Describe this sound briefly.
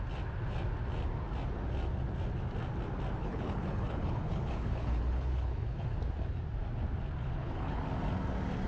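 Road bicycle being ridden: a steady rumble of wind on the microphone and tyres on the road, with many small irregular knocks and rattles from the road surface.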